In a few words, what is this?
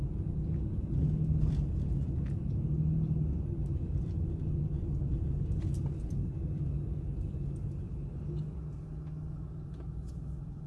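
car interior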